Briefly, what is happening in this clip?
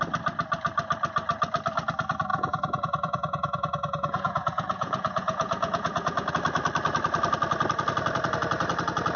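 Vintage tractor engine running with a steady, rapid thudding beat as the tractor works along the field.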